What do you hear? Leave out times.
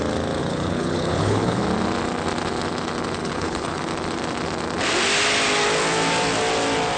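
Race-built full-size pickup trucks' engines running and revving at a drag strip's starting line.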